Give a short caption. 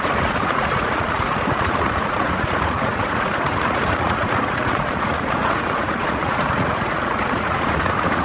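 Steady rush of wind over the microphone together with the drone of a 150 cc Yamaha motorcycle engine, running at a constant cruising speed of about 90 to 100 km/h. The sound stays even, with a faint thin high whine on top.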